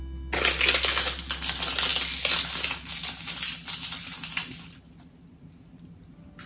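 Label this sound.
nori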